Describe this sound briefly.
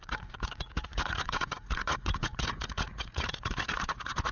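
Rapid scraping, rattling and crackling of a dog-worn pet camera rubbing and knocking against the dog as it moves.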